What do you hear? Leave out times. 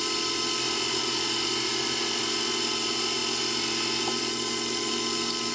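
Myford Super 7 metal lathe running steadily as a carbide-insert tool turns a metal part, a constant whine of motor and gears with a few faint ticks of swarf.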